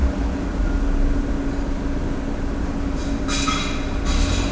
cologne, mainzerstr, altenpflegeheim, küche - dish-washing room
open window of the home of the aged.
recorded june 4, 2008 - project: "hasenbrot - a private sound diary"